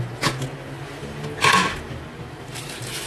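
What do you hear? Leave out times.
Metal springform cake pan and a spoon being handled: scattered clinks, taps and scrapes with a couple of sharper knocks.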